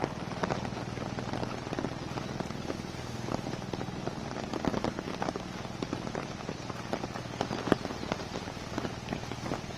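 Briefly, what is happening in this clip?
Steady monsoon rain falling on leaves and a wet brick path.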